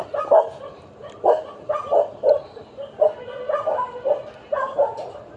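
A dog giving short yips and barks over and over at an uneven pace, about two a second.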